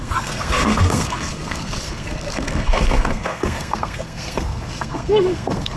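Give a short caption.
A wet dog being hauled out of the river onto an inflatable paddleboard: water splashing and dripping, with irregular knocks and scrapes of paws and body on the board.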